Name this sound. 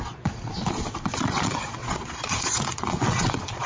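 snack packaging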